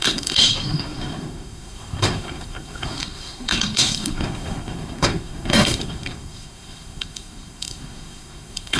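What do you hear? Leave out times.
Hand ratchet and socket breaking loose nylon-insert lock nuts on an aluminium transmission case: irregular metallic clicks and clinks of the tool and nuts.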